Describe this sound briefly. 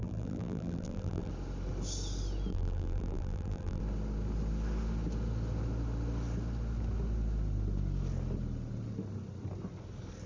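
Motorcycle engine on the move with wind on the microphone and tyres on a wet road.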